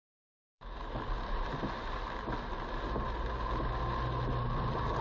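Car driving: steady road and engine rumble that starts abruptly about half a second in and slowly grows louder.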